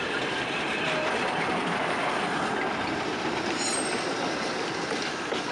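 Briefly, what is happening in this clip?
Montreal streetcar no. 1959 pulling away along the track, its steel wheels rumbling and clicking on the rails.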